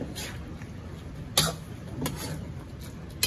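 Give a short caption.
Wooden spatula and metal ladle stirring a coconut-milk stew in a stainless steel wok. A few sharp clinks and scrapes of the utensils against the pan come at irregular moments.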